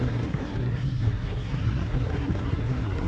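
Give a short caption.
Wind buffeting the camera microphone and mountain bike tyres rolling over a dirt trail on a fast descent, a steady rushing noise heaviest in the low end.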